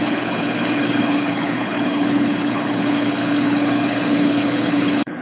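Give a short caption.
Steady indoor machinery hum and hiss.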